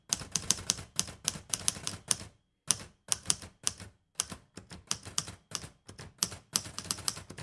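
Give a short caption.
Typewriter keys struck in rapid runs of sharp clacks with short pauses between runs.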